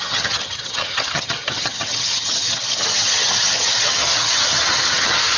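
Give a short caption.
Granulated sugar pouring in a steady stream from a plastic bag into a pot of water and whole spices, a continuous hiss.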